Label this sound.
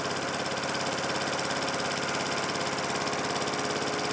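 lawn mower engine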